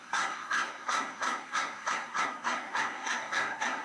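Steam locomotive exhaust chuffing, the beats quickening steadily from about two and a half to about four a second as the engine gathers speed.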